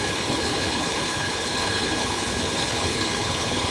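Electric hand mixer running steadily, its beaters whisking eggs and sugar in a glass bowl, with a thin steady whine over the motor noise. This is the stage of beating the eggs and sugar until thick and pale.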